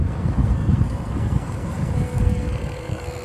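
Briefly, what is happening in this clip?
Wind buffeting the microphone while riding an electric unicycle.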